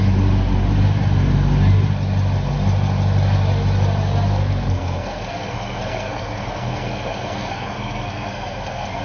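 A car engine idling with a steady low hum, which drops off sharply about five seconds in to a quieter steady hum.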